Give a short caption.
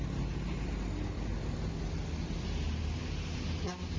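Mercedes-Benz OF-1623 RF bus's front-mounted diesel engine running steadily as the bus drives past and away, amid street traffic noise.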